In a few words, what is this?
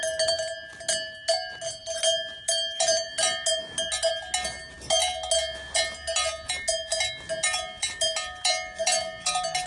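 cowbell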